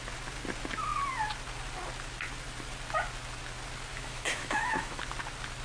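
Newborn boxer puppy giving short, high, mewling whines that fall in pitch, about three of them, with a few sharp clicks while it feeds from a bottle, over a steady low hum.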